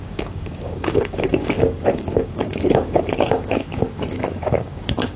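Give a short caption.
Close-miked chewing of big mouthfuls of salmon nigiri sushi: many small mouth clicks, coming in bouts with brief lulls.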